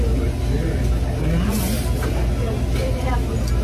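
Restaurant dining-room background: a steady low rumble with indistinct voices and a short noisy sound about halfway through, while people eat.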